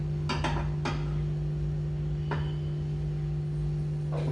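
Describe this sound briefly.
Mustard seeds popping in hot ghee in a steel pan.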